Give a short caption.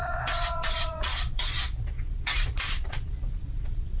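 Machete blade being sharpened with a file.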